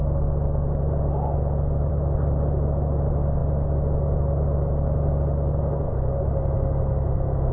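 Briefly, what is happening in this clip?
Large touring motorcycle's engine running at a steady cruise, with wind and road noise.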